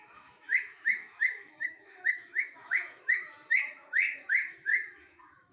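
African grey parrot giving a rapid series of about a dozen short whistled notes, roughly three a second, each dropping slightly in pitch.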